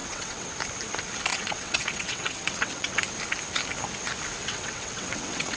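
Ocelot biting and chewing at an eggshell: faint, irregular small cracks and clicks.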